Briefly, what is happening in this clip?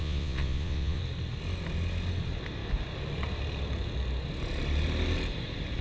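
Kawasaki KLX110 mini bike with a 143 cc big-bore kit, its single-cylinder four-stroke engine revving up on the straights and dropping off into the corners, over and over, heard from on the bike itself.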